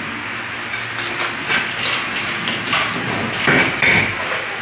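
Scattered knocks, clinks and scrapes of granite countertop slabs being handled and set down, with two louder sharp clacks close together about four seconds in.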